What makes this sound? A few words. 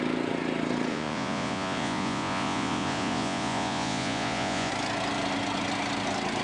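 small engine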